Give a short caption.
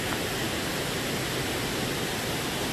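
Steady rushing of a waterfall and its river, heard from the trail through the trees as an even, unbroken wash of noise.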